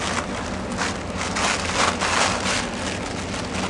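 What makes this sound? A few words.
foil paper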